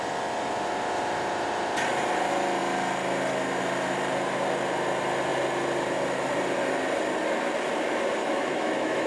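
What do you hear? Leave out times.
Hydraulic pump unit running steadily to clamp the mold on a Pascal TYA hydraulic mold clamp.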